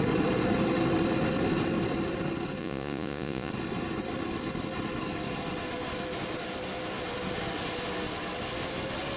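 Engine of a modified pulling pickup truck running hard under load as it drags a weight sled down the track. Its pitch climbs slowly near the end.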